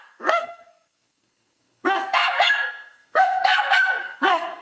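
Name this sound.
dog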